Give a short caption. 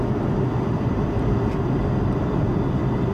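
Steady cabin noise of an Airbus A330-300 airliner in flight, an even rushing drone with a low hum.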